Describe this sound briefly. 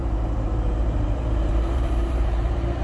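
A heavy diesel engine running steadily under a vehicle horn that sounds in repeated short honks.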